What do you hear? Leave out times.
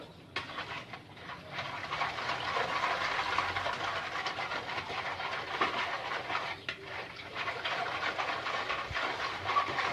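A hand working a cement and gypsum mix with water in a bowl, a steady gritty scraping and squelching.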